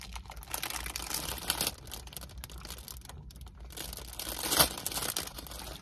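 Clear plastic pastry bag crinkling and rustling in irregular bursts as it is handled, with one sharp click about four and a half seconds in.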